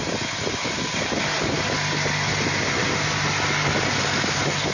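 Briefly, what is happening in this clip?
Multi-spindle wood boring machine drilling holes in chair-leg pieces: motors running and bits cutting into wood.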